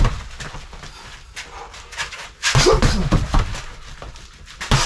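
A boxer's heavy breathing and grunted exhalations as he punches a Century BOB free-standing punching dummy, with dull thuds of the gloves. There are loud bursts about three seconds in and again right at the end, with quieter panting between.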